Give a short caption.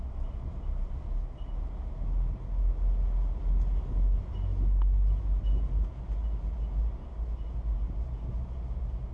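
Steady low rumble of a ride on a Doppelmayr chairlift, heard from the chair under its closed bubble hood.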